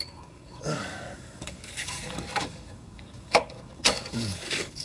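Scattered light metallic clicks and clinks from handling the engine oil dipstick in a Humvee's engine bay while checking the oil level, with a short rustle about a second in and two sharper clicks about three and a half and four seconds in.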